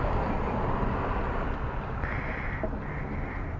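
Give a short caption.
Gasoline being poured from a plastic water bottle into a car's fuel filler.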